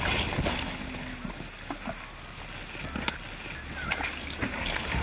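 Komodo dragons feeding on a carcass: faint wet tearing and scuffling sounds, with scattered small clicks, over a steady high-pitched insect drone.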